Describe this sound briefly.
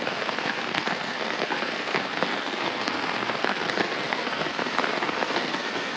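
Heavy rain falling steadily, a dense, even patter of countless drops.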